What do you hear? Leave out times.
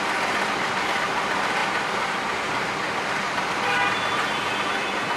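KA Menoreh economy-class passenger coaches rolling slowly past on the rails as the train slows to stop at the station, a steady rumble of wheels on track.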